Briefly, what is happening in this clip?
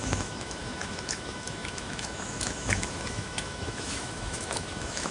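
Crab-eating macaque chewing and biting fruit close to the microphone.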